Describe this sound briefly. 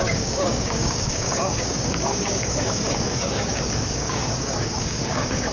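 Outdoor tennis-court ambience: faint distant voices and a few scattered light knocks over a steady high-pitched drone.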